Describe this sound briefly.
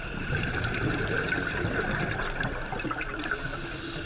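Underwater sound picked up by a GoPro Hero 3 in its waterproof housing.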